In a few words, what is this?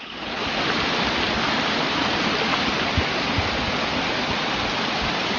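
stream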